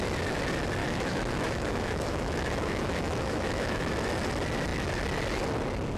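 Yamaha MT-15 motorcycle cruising in fourth gear at about 55 km/h: its single-cylinder engine drone mixed with wind rushing over the microphone, steady and loud.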